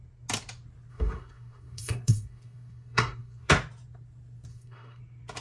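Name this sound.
colored pencil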